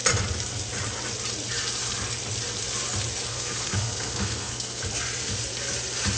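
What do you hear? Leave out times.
Sausages sizzling steadily as they fry in a skillet.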